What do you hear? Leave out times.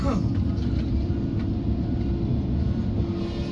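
Tigercat track feller buncher's engine and hydraulics running steadily under load, heard from inside the cab as a loud low rumble with a steady hum.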